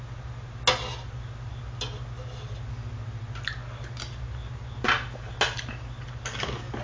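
Metal spoon clinking against a cooking pot and a foil tray as ramen is scooped up and eaten, with a few sharp clicks, the loudest about half a second in, and chewing between them. A steady low hum lies underneath.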